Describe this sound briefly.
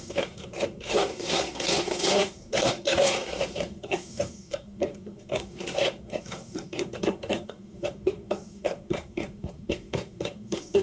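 A wooden stick stirring a small batch of Cement All concrete mix in a plastic cup.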